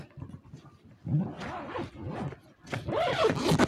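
Zipper on a soft-sided trolley suitcase being pulled shut around the lid in a few strokes. Near the end comes a short, drawn-out vocal sound from the man.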